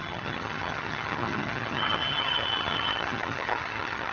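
Steady hiss of rain falling on a flooded street, with a car wading through the floodwater. A short high-pitched beep lasting about a second comes about one and a half seconds in.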